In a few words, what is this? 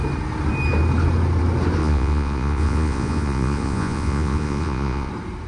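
truck engine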